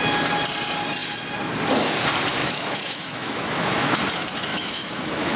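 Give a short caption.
Automatic bandsaw blade sharpener grinding the teeth of a wide band-mill blade.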